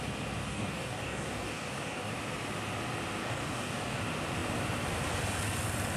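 Hino 500 tronton truck's diesel engine running as the truck approaches, the steady low engine note growing gradually louder over the second half.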